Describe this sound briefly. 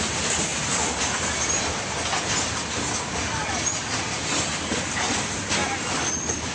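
Freight train cars, tank cars and covered hoppers, rolling past close by: a steady rumble of steel wheels on rail with clicks and clatter over the joints, and a few brief high-pitched wheel squeals.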